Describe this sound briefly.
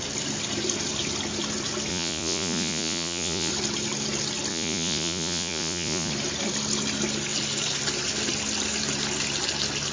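Steady rush of running water, with a low steady hum underneath.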